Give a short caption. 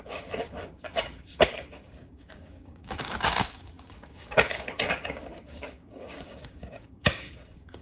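A deck of tarot cards being shuffled by hand: irregular bursts of cards rustling and flicking against each other, with a few sharp clicks in between.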